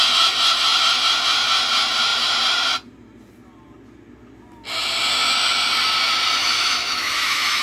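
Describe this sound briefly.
Moluccan cockatoo making a harsh, long hissing static, three drawn-out bursts with short breaks between them: his imitation of a dial-up modem connecting.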